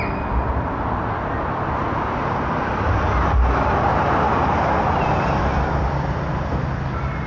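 Road traffic noise that swells as a vehicle passes and then eases off. A single low thump comes about three and a half seconds in.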